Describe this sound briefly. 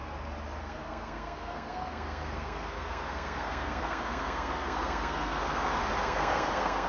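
Road traffic.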